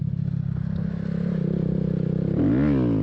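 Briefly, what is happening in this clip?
125cc single-cylinder mini motorcycle engine running under way, with wind rumble on the microphone.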